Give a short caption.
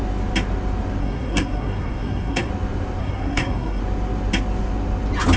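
Trams and road traffic at a city intersection.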